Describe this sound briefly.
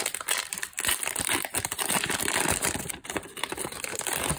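The foil wrapper of a Magic: The Gathering draft booster pack crinkling and tearing as it is ripped open and the cards are slid out. A few light taps come first.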